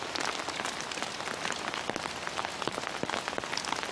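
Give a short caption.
Steady rain, with frequent sharp, close raindrop hits scattered irregularly through it.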